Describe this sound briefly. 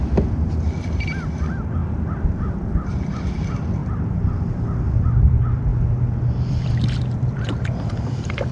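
A fishing reel being cranked to bring in a fish.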